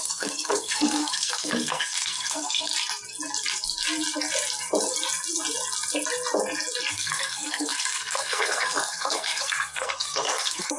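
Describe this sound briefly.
Cashew nuts and raisins frying in ghee in a non-stick pan: a steady sizzle with many small crackles, and a wooden spatula now and then stirring through them.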